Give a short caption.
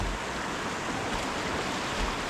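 Steady rush of whitewater rapids around a kayak, with water splashing over the bow.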